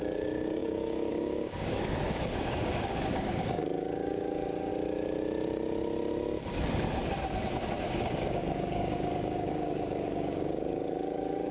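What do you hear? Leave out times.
Go-kart engine heard from the driver's seat while lapping, its pitch climbing repeatedly under acceleration and dropping back into the corners.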